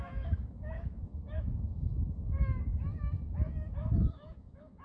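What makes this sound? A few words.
dog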